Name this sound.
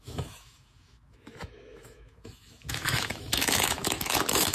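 pack wrapper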